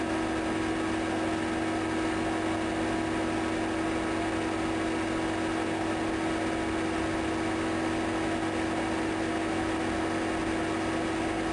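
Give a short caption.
Steady electrical hum with an even hiss beneath it, unchanging throughout.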